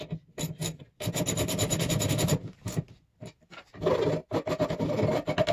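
Hacksaw sawing through a steel all-thread (threaded rod) in quick rasping back-and-forth strokes, in two runs with a short break between them. A few light metal clicks come just before.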